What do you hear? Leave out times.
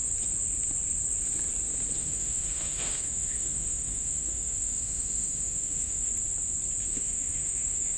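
A steady, high-pitched insect call, one unbroken tone, with a couple of faint clicks.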